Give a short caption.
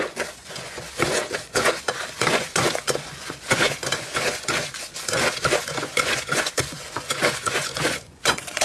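Hands pressing and kneading crunchy 'tofu dregs' slime, a dense run of loud crackles and crunches.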